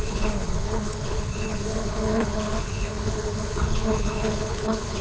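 Swarm of bees buzzing steadily around their freshly opened nest. Two faint clicks come about two and four and a half seconds in.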